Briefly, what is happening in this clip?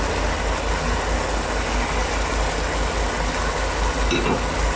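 Chicken pieces frying in a pot of masala with a steady sizzle, and a steady low hum underneath.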